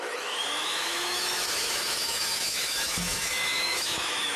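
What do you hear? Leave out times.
Evolution 15-inch carbide-tipped metal-cutting chop saw starting up with a rising whine and cutting through steel square tubing.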